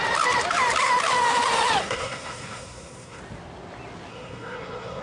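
Lehner brushless electric motor of an RC speedboat whining at high speed, its pitch wavering as the hull skims over the chop, with sharp slaps and spray hiss. The whine fades away about two seconds in.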